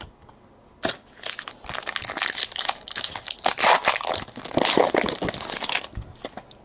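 Foil wrapper of a Panini Elite Extra Edition baseball card pack being torn open and crinkled by hand: a dense run of tearing and crackling lasting about four seconds, after a single light tap about half a second in.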